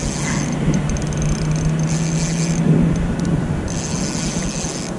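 A spinning reel being cranked in short spells, a high whirring with fine rapid clicks, as a hooked trout is reeled in. A steady low hum runs underneath.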